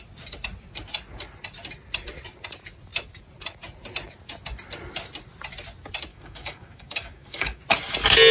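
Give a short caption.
German cuckoo clock ticking steadily.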